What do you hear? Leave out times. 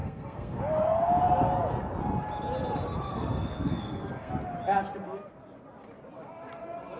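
Football players and coaches shouting across a practice field.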